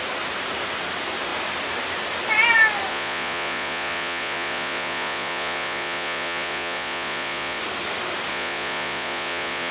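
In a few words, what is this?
cat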